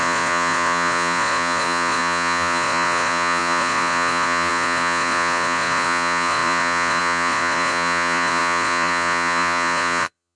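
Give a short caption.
Steady hiss of compressed air blowing into a small oscillating engine model, over the air compressor that powers it, which is really loud.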